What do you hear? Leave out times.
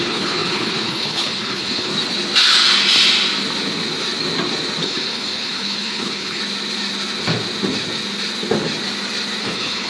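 Garbage truck running at the kerb with a steady mechanical drone.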